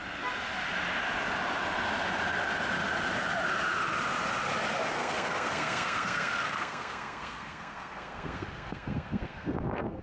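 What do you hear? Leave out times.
Amtrak Keystone train, led by an ACS-64 electric locomotive, passing at high speed.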